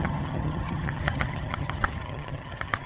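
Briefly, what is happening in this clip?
Mountain bike riding fast down a dirt woodland trail: wind buffeting the camera's microphone over the rumble of the tyres, with scattered clicks and rattles.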